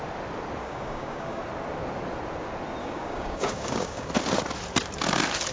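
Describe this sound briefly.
A steady low rumble of wind on the microphone.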